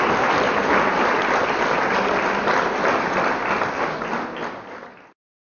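Audience applause with many hands clapping, fading out near the end.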